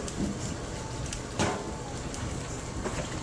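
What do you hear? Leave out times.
Wood fire in a brick pizza oven crackling, with irregular small pops and snaps over a steady low machine hum.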